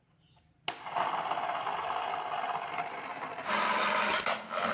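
A switch clicks about a second in and a toy car's small DC motor starts running, whirring steadily through its gears. The whirr gets louder near the end, with a couple of short knocks.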